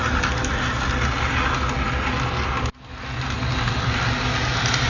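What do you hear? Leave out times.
Model tram running along a diorama track.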